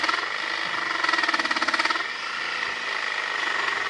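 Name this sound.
engine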